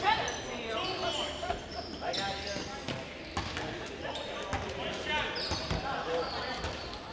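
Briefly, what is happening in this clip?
A basketball bouncing now and then on a hardwood gym floor, over the indistinct voices of players calling out on the court.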